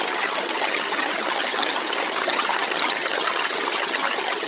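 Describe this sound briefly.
Steady rush of flowing water, like a stream, with no breaks or changes.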